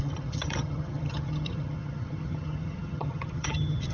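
A few sharp metallic clinks and taps as a BC Racing coilover and its top mount hardware are handled on concrete, the loudest near the end.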